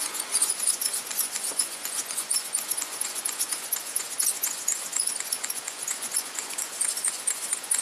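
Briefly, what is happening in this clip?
Fine fly-tying thread being wound onto a copper tube from a bobbin, making rapid, irregular light ticks and scratches.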